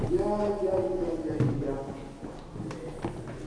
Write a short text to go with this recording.
soundinstallation inside the museum staitcase during the beuys exhibition - here beuys - ja ja ne ne recording plus steps of visitors, soundmap d - social ambiences, topographic field recordings, art spaces